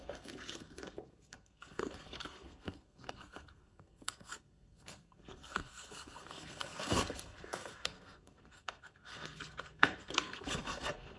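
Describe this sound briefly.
Rustling and tearing of protective paper and plastic wrapping being pulled off a new handbag's hardware and trim, in a series of short irregular bursts.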